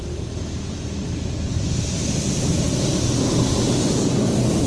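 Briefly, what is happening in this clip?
Automatic car wash heard from inside the car: a steady low mechanical hum under the hiss of water on the body and glass.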